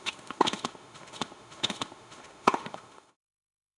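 Tennis balls hit with rackets and bouncing on a hard court during a doubles rally, a string of sharp pocks of uneven loudness, the strongest about half a second in and near three seconds. The sound cuts off suddenly shortly after.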